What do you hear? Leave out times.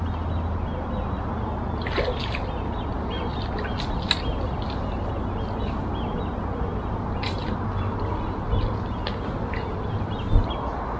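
Birds calling.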